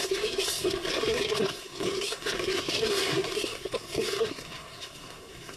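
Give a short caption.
A hand stirring and rummaging inside a clay pot of live insects: scratchy rustling with many small clicks and scrapes against the pottery.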